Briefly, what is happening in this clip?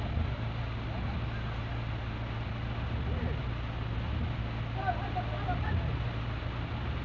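A vehicle engine running steadily as a low rumble in floodwater, under a continuous rushing noise.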